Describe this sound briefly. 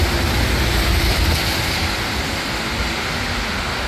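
Street traffic on a wet road.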